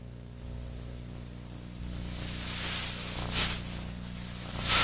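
Steady low electrical hum from the lecture-hall microphone and sound system, under rustling and two short swishes as people move at the lectern.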